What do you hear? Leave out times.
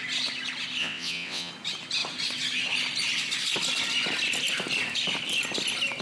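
A flock of mynas chattering and squawking during a fight, a dense, continuous run of short chirps and harsh calls.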